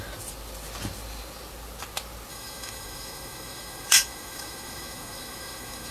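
A few faint light ticks, then one sharp click about four seconds in, from an alcohol marker pen being handled while colouring.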